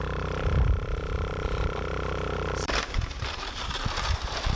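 A running vehicle engine gives a steady hum, with a low thump about a second in. Nearly three seconds in, the hum cuts off abruptly and a rough, noisy rush with scattered knocks takes over.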